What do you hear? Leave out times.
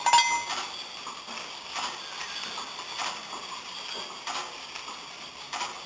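Belt-driven bench grinder running off an old line shaft, the flat belt and pulleys making a steady running noise with irregular light clanks and knocks.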